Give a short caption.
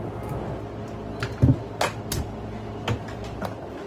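Kitchen handling noises.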